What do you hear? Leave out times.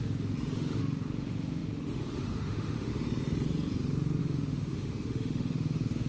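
Motor vehicle engines running in slow, stalled traffic, with motorcycles passing close by.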